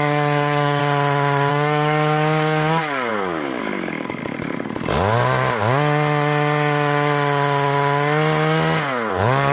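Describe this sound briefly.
Stihl MS382 two-stroke chainsaw ripping lengthwise through a log under load.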